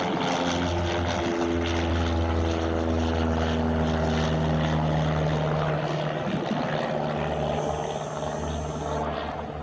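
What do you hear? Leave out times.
Cessna 172M single-engine propeller plane flying past overhead.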